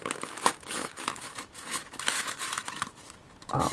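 Tissue paper crinkling and rustling as a model locomotive is lifted out of its foam box packaging: a dense run of small crackles that eases off about three seconds in.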